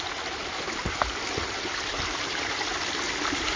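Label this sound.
stream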